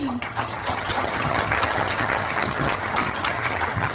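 Audience applauding. The clapping breaks out at once and keeps going at an even level.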